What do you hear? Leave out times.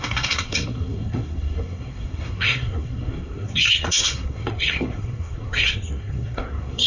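Fischer's lovebirds giving short, shrill chirps at irregular intervals, some in quick pairs, over a steady low rumble.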